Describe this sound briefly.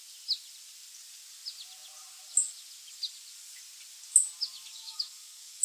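Small songbirds calling around a seed feeder.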